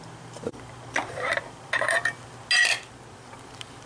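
A metal screw-top lid being twisted off a small glass jar of water: a few short scraping clicks of the lid's thread against the glass, the loudest near three seconds in.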